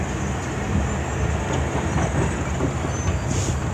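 Freight train moving away out of sight: a steady rumble of wheels on rail with faint scattered clicks.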